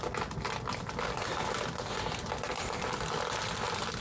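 White paper padded mailer rustling and crinkling as it is handled by hand, a steady run of small irregular crackles and clicks.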